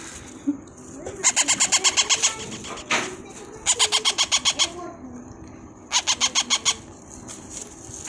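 Parrot nestling giving three bursts of rapid, evenly pulsed chirps, about ten a second, each burst about a second long: the begging call of an unfeathered chick.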